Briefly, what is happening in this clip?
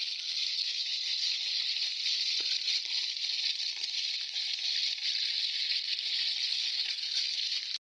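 Fish pieces sizzling steadily as they shallow-fry in hot ghee.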